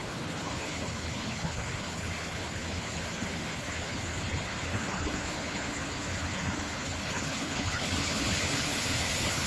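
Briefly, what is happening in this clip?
Heavy diesel haul trucks driving past on a dirt coal-haul road, a steady engine-and-tyre rumble.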